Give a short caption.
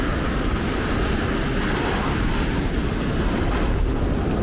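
Atlantic Ocean surf washing steadily onto the beach, with wind buffeting the microphone as a low rumble.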